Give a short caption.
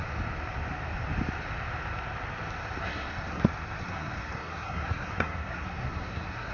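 Steady rumble of distant farm machinery at a maize silage harvest: a forage harvester and tractors hauling trailers, mixed with wind buffeting the microphone.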